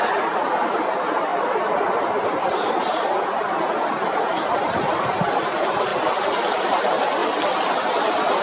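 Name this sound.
ambient noise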